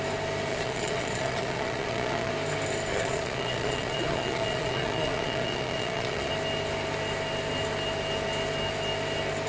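Steady electrical hum with a thin, even tone. A fainter high whine comes in about three seconds in and stops shortly before the end.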